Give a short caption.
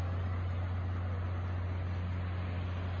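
Steady, unchanging low mechanical hum with one fainter overtone above it, under a faint haze of outdoor noise.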